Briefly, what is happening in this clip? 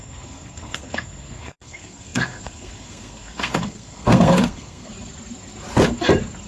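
A few separate knocks and thuds over a faint background.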